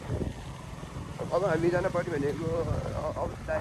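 A person's voice speaking, mostly in the second half, over the steady low rumble of a running vehicle.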